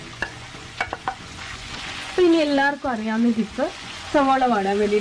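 Sliced red onions hitting hot oil in a frying pan with curry leaves and green chillies, sizzling steadily as a wooden spoon stirs them, with a few light knocks of the spoon about half a second in. Over the second half come two loud, drawn-out wavering tones, each about a second long.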